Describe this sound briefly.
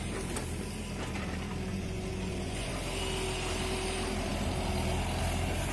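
Diesel engine of a JCB tracked excavator running as the machine digs soil with its bucket.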